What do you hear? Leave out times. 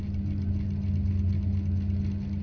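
Sewing machine stitching a piping into a seam.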